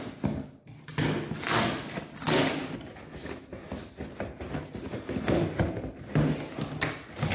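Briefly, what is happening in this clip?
Packing tape and plastic wrap being cut with scissors and torn off a cardboard box: a run of irregular ripping, crinkling and scraping noises.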